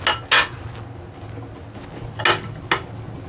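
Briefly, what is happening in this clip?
A steel spoon clinks against a ceramic plate while spiced potato filling is spread on bread. There are about six sharp clinks with a brief ring, over a low steady hum.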